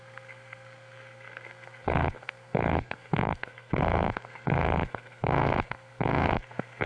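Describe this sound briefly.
Rotary dial pulses on an analog telephone line, sped up into a harsh razzing.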